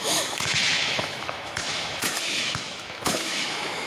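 Shotgun shots popping around the field, about seven in four seconds: two loud close reports, about two seconds in and again a second later, with fainter distant shots in between.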